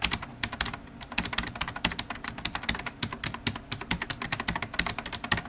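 Rapid computer-keyboard typing, a fast run of sharp key clicks, several a second, that stops abruptly at the end.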